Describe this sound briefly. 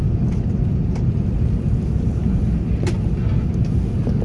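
Steady low rumble of a British Airways Airbus A380's Rolls-Royce Trent 900 engines and the airflow, heard inside the upper-deck cabin during takeoff and initial climb.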